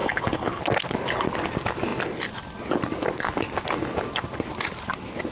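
Close-miked wet chewing and lip smacks of someone eating soft cream cake, with irregular sharp clicks a few times a second, some from a metal spoon scraping and tapping inside a plastic container.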